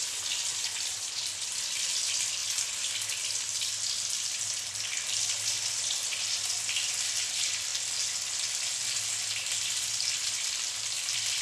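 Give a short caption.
Maize-batter vadas (mokkajonna garelu) deep-frying in hot oil.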